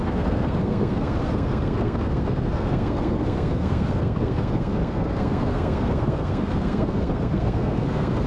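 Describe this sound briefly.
Steady, loud rumble of wind and road noise from a car driving at highway speed.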